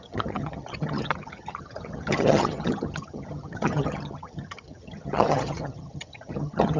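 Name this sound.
kayak paddle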